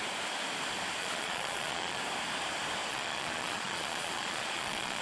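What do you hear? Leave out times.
Heavy monsoon-style rain pouring down in a steady hiss.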